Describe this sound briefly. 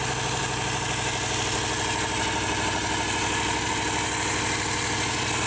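The sand-suction dredge's deck-mounted engine running steadily, driving the sand pump as it discharges a stream of sand and water.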